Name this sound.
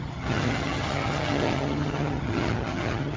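RC truck motor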